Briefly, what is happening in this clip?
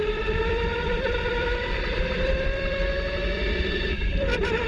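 Electric go-kart motor whining, its pitch rising and falling with speed over a steady low rumble.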